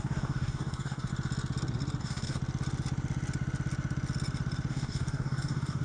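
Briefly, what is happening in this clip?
Kohler Command engine on a Norwood LM29 band sawmill idling steadily, warming up after a cold start without priming.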